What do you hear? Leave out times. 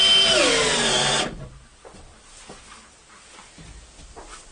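Cordless drill driving screws into wood.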